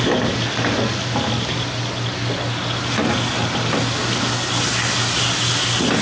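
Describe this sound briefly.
Spatula stirring tuna being sautéed in its oil in a nonstick pot, with a light sizzle and three sharp knocks of the spatula against the pot.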